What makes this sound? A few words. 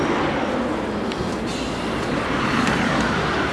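road traffic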